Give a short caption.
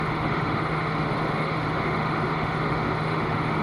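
Cummins ISL inline-six diesel engine running steadily at raised idle during a parked DPF regeneration, heard from inside the cab.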